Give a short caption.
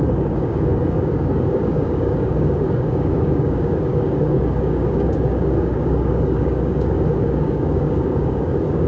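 Steady drone of an Airbus A319 in the climb, engine noise and rushing air as heard inside the cabin beside the wing.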